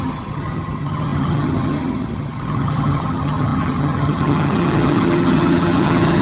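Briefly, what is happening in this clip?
JCB 3DX backhoe loader's diesel engine running as the machine drives and works the loader bucket on loose soil.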